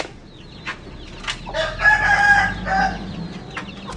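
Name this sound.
rooster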